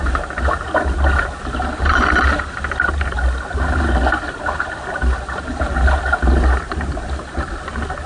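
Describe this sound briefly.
Water rushing and splashing along the hull of a small wooden sailing dinghy under way, with wind buffeting the microphone as a steady low rumble.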